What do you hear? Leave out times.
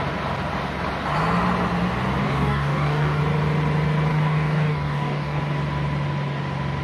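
Diesel engine of a FAUN heavy-haulage ballast tractor pulling a heavy oversize load at walking pace.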